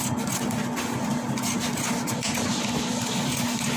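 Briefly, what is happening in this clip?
Scissors cutting through a disposable baby diaper: irregular sharp snips mixed with the crinkle of the diaper's plastic backing being handled, over a faint steady hum.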